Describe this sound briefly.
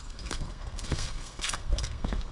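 Footsteps on dry fallen leaves and bare ground: a run of irregular short crunches over low rumble.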